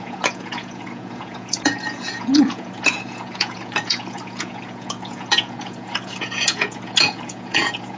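Close-miked eating sounds: wet mouth clicks and smacks from chewing soup, with irregular clinks of metal utensils against the dishes, the sharpest about seven seconds in. A brief closed-mouth hum about two and a half seconds in.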